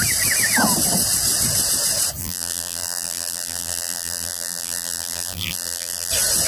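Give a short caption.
Greater coucal nestling squealing.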